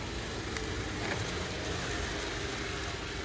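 A steady low background rumble with a few faint clicks.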